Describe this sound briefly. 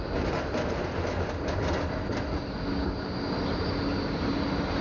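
Electric street trams rolling through the intersection.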